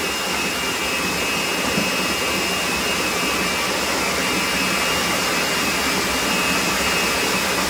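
Steady whooshing noise of a fan or motor running, with a faint high whine, unchanging throughout.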